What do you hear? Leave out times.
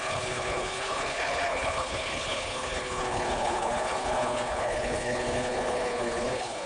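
Stihl 070 two-stroke chainsaw at full throttle, ripping a kubi log lengthwise freehand, its pitch wavering as the chain loads in the cut.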